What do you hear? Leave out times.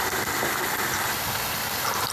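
Urad dal vadas deep-frying in hot oil.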